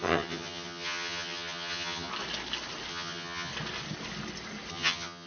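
Hot pasta water pouring from a stainless steel pot through a strainer into the sink as cooked spaghetti is drained, a steady splashing pour for about four seconds. A knock comes just after the start and a sharp clink near the end.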